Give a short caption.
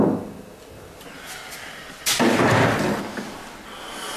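Kitchen handling sounds at an open refrigerator.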